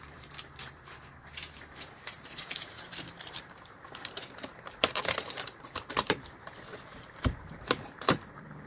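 Foil HVAC tape being peeled from its backing and pressed onto the air conditioner's sheet-metal opening: irregular crinkling clicks and ticks, busier and louder in the second half.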